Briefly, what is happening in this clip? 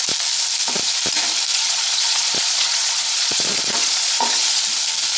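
Sliced onions, curry leaves and ginger-garlic paste sizzling in hot oil in a non-stick kadai, a steady hiss. A steel ladle scrapes and taps against the pan every so often as they are stirred.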